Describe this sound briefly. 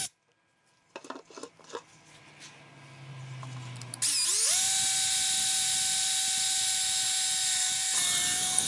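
Cordless drill running at a steady high speed, boring pilot holes into a white lamp globe.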